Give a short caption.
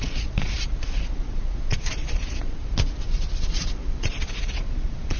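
Paint being applied to a wall: repeated scratchy strokes against the surface, irregular in length and spacing.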